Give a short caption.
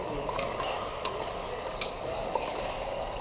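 Pickleball paddles popping against hollow plastic balls on many courts at once: frequent, irregular sharp pops over a steady murmur of voices in a large hall.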